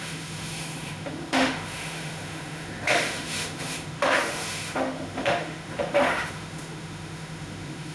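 Six short knocks and scrapes as the model's imitation-wood deck piece is pressed and handled against a wooden tabletop, spread over several seconds.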